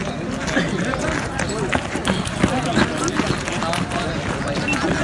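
Background murmur of several voices talking at a distance, with scattered short knocks and footsteps on the dirt.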